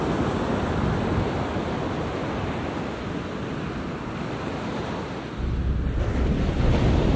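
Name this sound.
ocean waves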